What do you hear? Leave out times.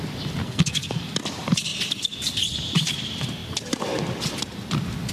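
Tennis arena crowd noise between points: a steady murmur of the crowd broken by many short, sharp knocks and claps.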